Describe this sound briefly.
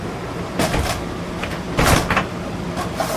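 Steady hum of a travel trailer's air conditioner running.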